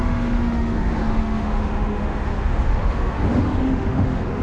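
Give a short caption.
A Porsche sports car's engine heard from inside the cabin, pulling hard through the gears: its pitch climbs and drops back at each gear change, several times.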